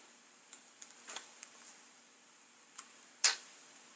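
A few faint, scattered clicks and taps from a small plastic dropper bottle and pipette being handled while filling, the loudest about three seconds in.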